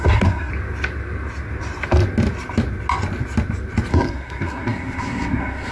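Felt-tip marker writing on a whiteboard: a run of short, irregular scratches and taps as letters are drawn, a few louder strokes among them.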